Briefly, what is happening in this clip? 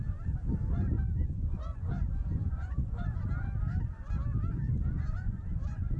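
A large flock of Canada geese honking and cackling, many calls overlapping without pause, with wind buffeting the microphone.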